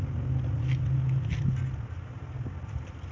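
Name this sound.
rumble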